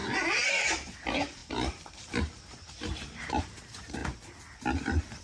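A wild boar being caught gives a loud squeal in the first second, then short grunts about twice a second.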